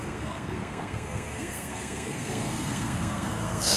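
Steady, even outdoor background rush with no distinct source standing out.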